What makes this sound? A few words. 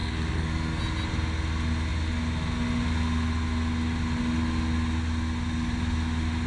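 aircraft engine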